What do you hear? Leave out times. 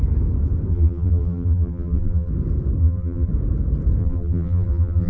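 Steady low rumble with short, faint bird calls scattered through it, crows cawing among them.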